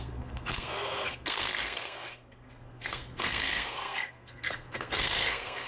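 Handheld power drill/driver spinning out the engine's main bearing cap bolts in several short bursts, about four, with a brief whirring rise in pitch on one of them: the main caps being unbolted after a Plastigauge clearance check.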